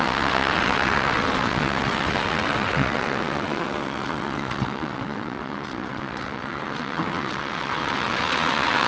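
Steady street traffic noise that swells near the end as a vehicle passes, with a few light knocks along the way.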